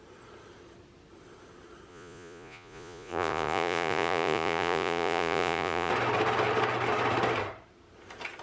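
X-Acto Teacher Pro electric pencil sharpener motor starting about a third of the way in and running with the grinding of its cutter on a colored pencil for about four and a half seconds, under a steady hum. It then cuts off abruptly while the pencil is still in the hole, as the sharpener stops once the point is fully sharpened.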